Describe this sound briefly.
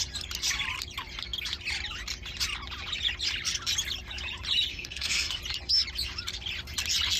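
Budgies chirping and chattering nonstop in a busy, overlapping warble.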